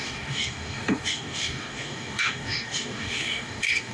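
Three faint, short clicks spread through a quiet stretch: a serving spoon touching the plate as diced peppers are spooned onto an omelette.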